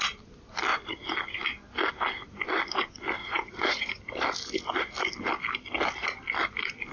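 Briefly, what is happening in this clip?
Close-miked chewing and crunching of chicken curry and rice, a dense run of quick wet clicks and crunches with brief pauses.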